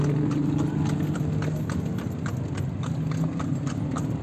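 A horse's hooves clip-clopping steadily on a paved road as it pulls a kalesa, a horse-drawn carriage, about four hoofbeats a second over a low rumble.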